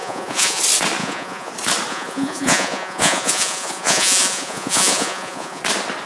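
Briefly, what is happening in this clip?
Aerial fireworks finale.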